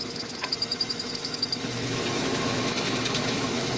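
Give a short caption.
Drill press motor running steadily at about 450 RPM, driving a 1/2-inch hollow-chisel mortising bit into a wooden board.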